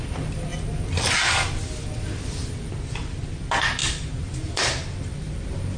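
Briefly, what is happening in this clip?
Five short clatters and knocks of a CRT television's circuit board and its wiring being handled and lifted away.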